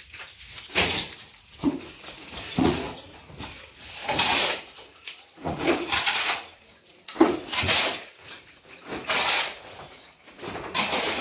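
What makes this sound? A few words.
rubble shoveling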